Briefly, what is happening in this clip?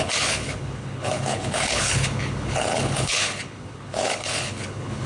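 Kitchen knife chopping a red onion on a plate.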